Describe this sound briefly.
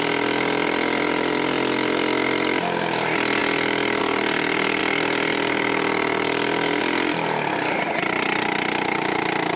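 Go-kart's small gasoline engine running hard under throttle, heard from the driver's seat, its pitch rising and falling as it accelerates down the straights and eases off for corners, with a few brief dips where the throttle is lifted.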